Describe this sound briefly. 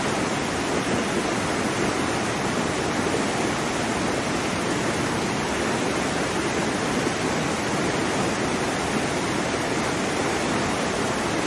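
Steady rushing water noise, even and unbroken, with no rise and fall of separate waves.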